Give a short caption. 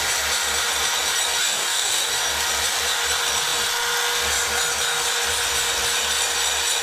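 Die grinder with a burr porting a cylinder head: a steady high whine of the motor under the rasping of the burr cutting metal.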